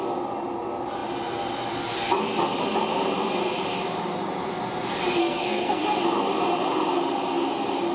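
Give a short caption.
Motorized metamatic sculpture running: a steady mechanical whirr and rubbing from its motors and rail mechanism.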